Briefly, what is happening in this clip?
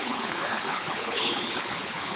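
Steady rain hiss on forest foliage.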